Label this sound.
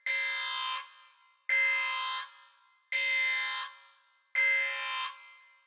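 alarm buzzer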